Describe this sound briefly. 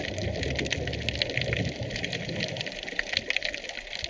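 Scuba regulator exhaust bubbles from a diver breathing underwater.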